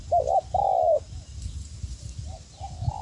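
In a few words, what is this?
bird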